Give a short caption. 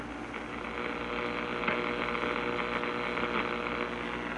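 A 1937 Philco 37-610 tube radio's speaker hissing and humming between stations as the tuning knob is turned.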